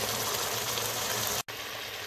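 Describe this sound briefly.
Thick tomato masala bubbling and sizzling in hot oil in a nonstick karahi, in a few short clips.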